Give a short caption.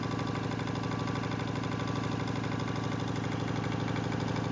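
Sperre HV2/300A two-stage reciprocating marine air compressor, driven by an electric motor, running steadily with a fast, even pulsing beat; its tone shifts a few times.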